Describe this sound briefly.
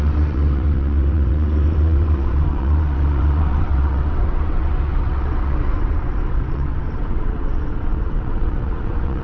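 Car pulling away from a standstill and driving on.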